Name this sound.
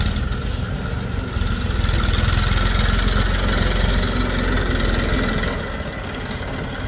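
backhoe loader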